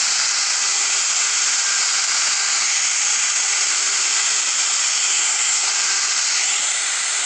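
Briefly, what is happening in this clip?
Dong Cheng handheld electric plunge router running at full speed, its bit cutting carved grooves into a wooden board.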